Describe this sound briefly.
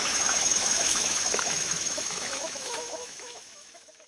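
Farmyard ambience.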